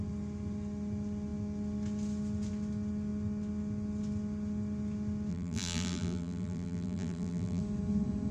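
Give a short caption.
Inside a BKM 321 trolleybus: a steady electrical hum from its equipment while it stands.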